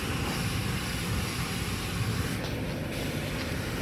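Steady rushing hiss of water spraying against a car at a car wash, with a low rumble beneath, heard from inside the car.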